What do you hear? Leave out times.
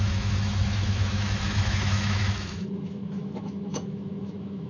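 Potato pancake frying in lard in a lidded pan.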